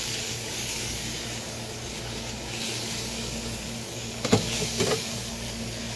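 Steady hiss with a faint low hum from a pot of coconut-milk mixture heating on an electric hot plate. A couple of sharp clinks come about four and a half seconds in as the pot's glass lid is handled.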